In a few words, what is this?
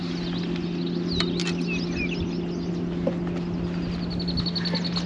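hum and birds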